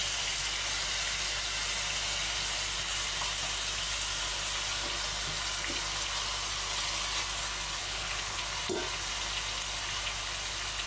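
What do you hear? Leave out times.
Hot oil sizzling steadily as masala-coated kingfish (surmai) steaks are laid into the pan one by one.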